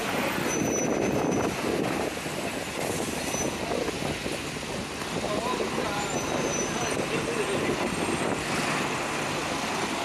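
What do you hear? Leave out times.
Busy street traffic: engines and tyres of cars and a double-decker bus passing close by.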